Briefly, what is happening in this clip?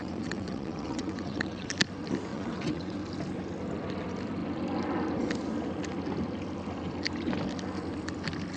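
Water lapping at a small fishing boat's hull.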